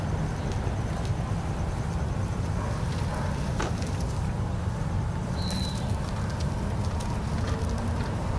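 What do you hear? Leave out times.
Steady low rumble and hiss of a radio-controlled electric wheelchair's drive motors and wheels rolling along the asphalt, with a few faint clicks.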